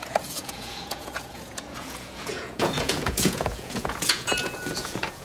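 Restaurant clatter of dishes and cutlery clinking and knocking. It picks up about two and a half seconds in, with a few short ringing clinks.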